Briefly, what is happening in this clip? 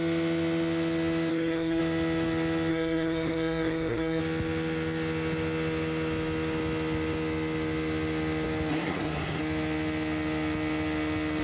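Honda fuel-injected motorcycle engine held at steady high revs for a timed oil heat test.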